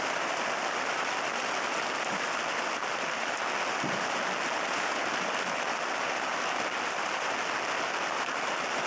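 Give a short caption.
Steady rain falling, an even patter of drops.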